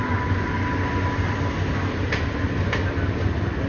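Sprinter diesel railcar (British Rail Class 158 type) pulling out at low speed, its diesel engines running with a steady low hum. There are two sharp wheel clicks a couple of seconds in.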